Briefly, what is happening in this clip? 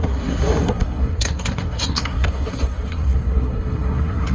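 Light plastic clicks and taps as a new distributor cap is turned and worked down onto a Dodge Magnum distributor, over a low steady background rumble.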